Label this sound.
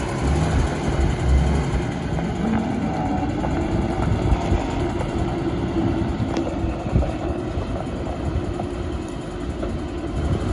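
truck engine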